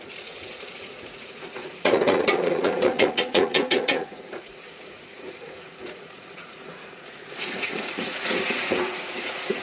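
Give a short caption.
Heavy cream poured from a can into hot melted sugar in a metal pot.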